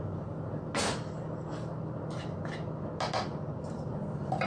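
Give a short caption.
Kitchen utensils clinking and knocking: a metal spoon and a wooden spatula scraping thick tahini in a glass food-processor bowl, in a few separate clicks.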